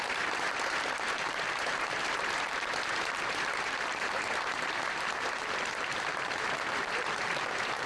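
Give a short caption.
Large concert audience applauding steadily, many hands clapping at once with no break.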